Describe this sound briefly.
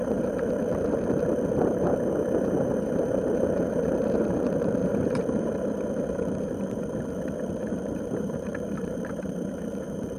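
Riding noise picked up by a bicycle-mounted action camera: a steady rumble of tyres on asphalt and wind on the microphone, with a few sharp clicks.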